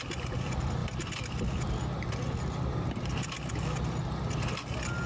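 The single-cylinder Tecumseh HS40 engine of a 1969 Powell Challenger mini bike, running steadily.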